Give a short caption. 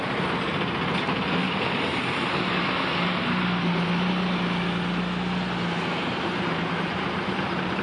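Diesel engines of fire engines and an emergency ambulance driving past one after another in a slow column, a steady engine hum mixed with road traffic noise.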